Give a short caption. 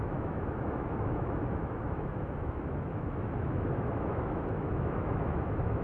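Steady deep roar of an erupting volcano's lava fountains, a dense rumbling noise with no distinct beats.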